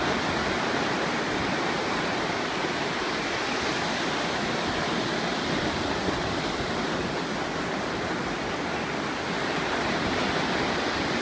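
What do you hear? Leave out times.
Ocean surf breaking and washing onto a beach: a steady roar of waves that grows louder.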